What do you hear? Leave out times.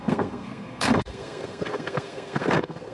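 Sharp metal clanks and knocks from a car door's power window regulator assembly being worked loose and pulled out through the inner door panel.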